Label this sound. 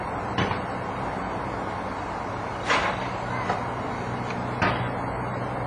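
knocking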